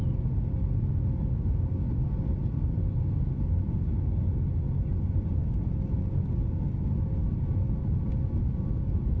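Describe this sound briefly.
Inside the cabin of a Boeing 737 MAX jet airliner rolling along the ground: a steady low rumble from the engines and wheels, with a faint steady hum above it.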